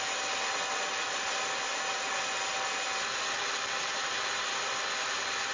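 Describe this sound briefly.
Makita 7-1/4-inch hypoid saw running free with no load on DC power.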